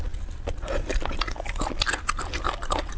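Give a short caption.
Close-miked eating sounds: biting, chewing, sucking and lip-smacking as chili-coated braised meat is gnawed off small bones, in a dense, irregular stream over a steady low hum.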